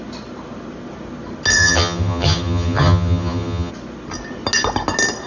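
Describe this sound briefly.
Sharp clinks and knocks of glass and ceramic kitchenware set down and handled on a granite countertop: a few separate clinks.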